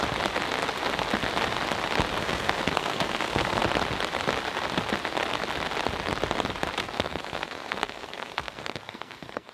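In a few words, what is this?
rain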